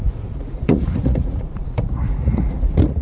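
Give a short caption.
Wind rumbling on the microphone aboard a fishing kayak at sea, with a few sharp knocks.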